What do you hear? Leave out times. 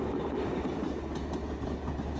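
Commuter train running on the rails, its wheels clicking over the rail joints.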